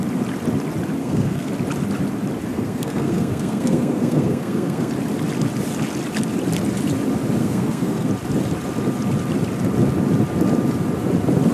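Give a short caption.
Strong wind buffeting the microphone as a steady, gusting low rumble, with waves washing against the rocks of the breakwater underneath.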